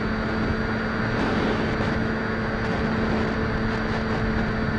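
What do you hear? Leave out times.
Skywalker 1900 RC plane's electric motor and propeller, heard from the onboard camera as a steady whine over a rush of air.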